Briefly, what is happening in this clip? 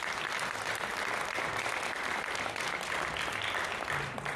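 A small audience applauding.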